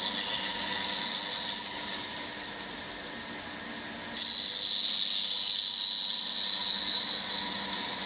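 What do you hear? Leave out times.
Bandsaw running, its blade cutting a curved shape out of a wooden blank, with a steady motor hum under the hiss of the cut.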